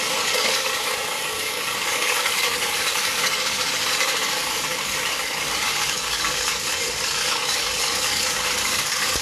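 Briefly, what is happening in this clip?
Orbital floor machine running steadily, its pad scrubbing carpet in encapsulation cleaning.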